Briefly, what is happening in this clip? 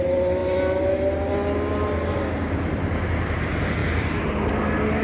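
Ferrari SF-21 Formula One car's 1.6-litre turbocharged V6 running on the circuit, its engine note climbing as it accelerates.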